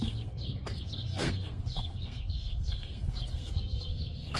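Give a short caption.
Many small birds chirping continuously over a low, uneven rumble, with scattered clicks and knocks.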